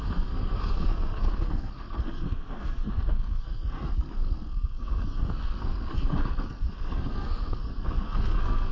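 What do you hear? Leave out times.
Wind buffeting a chest-mounted action camera as a Canyon Strive mountain bike runs fast down a trail. Steady tyre noise runs under frequent rattles and knocks from the bike over bumps.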